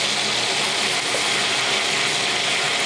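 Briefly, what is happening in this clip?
Nile perch fillets frying in hot oil: a loud, steady sizzle of bubbling oil.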